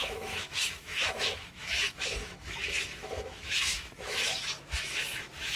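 Cloth-wrapped hand rubbing the inside wall of a clay tandoor oven, a run of quick, uneven scrubbing strokes about two a second.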